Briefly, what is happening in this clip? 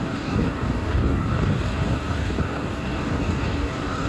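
Orion VII Next Gen diesel-electric hybrid city bus running as it pulls away through traffic.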